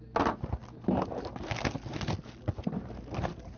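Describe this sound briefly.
A cardboard Playbook hockey card box being handled and opened by hand: an irregular run of crackling, scraping and tapping noises.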